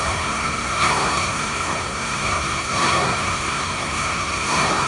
Porto, corner of Rua Cabo Simao - into the drain
i put the microphone into a crack on a drain hatch. power slashes of a strong current in a small space.
1 October 2013, ~17:00